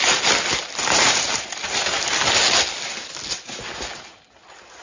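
Clear plastic garment bag crinkling and rustling as a dress is pulled out of it. The rustling is loudest in the first three seconds and then dies away.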